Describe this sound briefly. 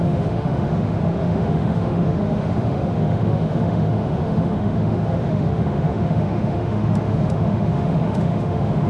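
A car cruising at motorway speed, heard from inside the cabin: a steady low rumble of engine and road noise that holds even throughout.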